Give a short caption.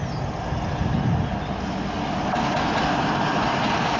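BR Class 47 diesel-electric locomotive, with its Sulzer twin-bank twelve-cylinder engine, approaching and passing with a train of coaches. Its engine drone builds.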